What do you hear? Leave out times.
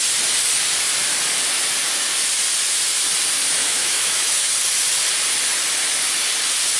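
Compressed-air hiss from a DeVilbiss Finish Line gravity-feed spray gun atomizing a first light coat of etching primer.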